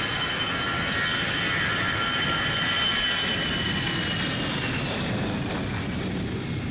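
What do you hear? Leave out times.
Airbus A319-111's CFM56 jet engines at takeoff thrust during the takeoff roll, getting louder as the aircraft approaches.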